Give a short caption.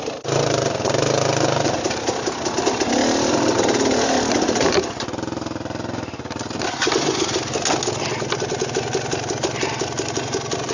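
Dirt bike engine running and revving as the bike is ridden over rocky and sandy trail.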